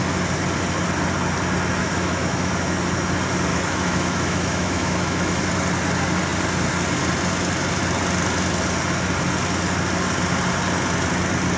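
Steady roar of distant road traffic with a constant low hum underneath.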